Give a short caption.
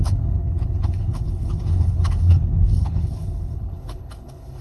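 Car moving slowly, heard from inside the cabin.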